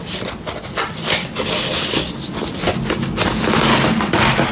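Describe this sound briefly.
Paper and plastic record sleeves rustling and sliding as a vinyl LP and its inner sleeve are handled, in uneven swishes with small taps and clicks.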